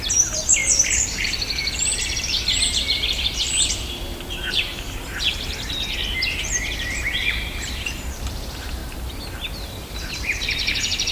Valonsadero, Soria, Spain - Paisagem sonora do Parque Natural de Valonsadero - A Soundscape of Valonsadero Natural Park
Paisagem sonora do Parque Natural de Valonsadero em Soria, Espanha. Mapa Sonoro do Rio Douro. Soundscape of Valonsadero Natural Park in Soria, Spain. Douro river Sound Map.
12 February 2012